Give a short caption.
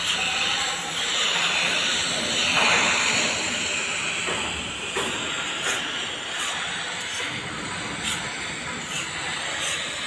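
TIG welding arc on a steel pipe joint, a steady hiss.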